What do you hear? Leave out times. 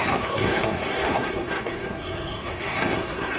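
Long steel spatula scraping and clanking against a large steel kadhai as chopped and ground onions are stirred and fried in oil, with a sizzle underneath. The pan rings after each knock.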